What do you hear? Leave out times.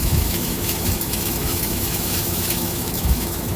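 Tomato-and-egg slices with melted mozzarella sizzling in a hot frying pan, the sizzle slowly dying down after the heat is switched off, with soft knocks and scrapes of a nylon spatula as the slices are lifted onto a plate.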